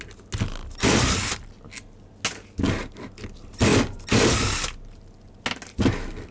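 Red cordless power driver with a socket extension undoing housing bolts, running in short bursts of about half a second, several in a row with pauses between.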